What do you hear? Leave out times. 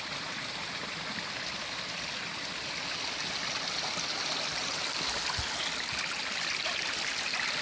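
Shallow stream water running over rock slabs and between boulders: a steady trickling rush of moving water.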